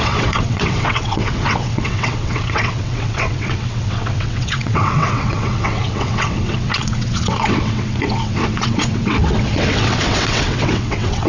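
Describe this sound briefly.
Close-miked chewing of crispy breaded fried chicken.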